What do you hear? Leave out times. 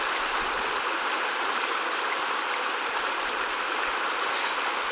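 Shallow river water rushing steadily over rocks.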